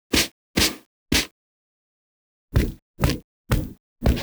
Sound effects > Other
Rag Doll Footsteps
Variations of foley footsteps over two different semi-generic surfaces.
bear, doll, fabric, footsteps, quiet, rag, soft, steps, subtle, teddy, walk, wool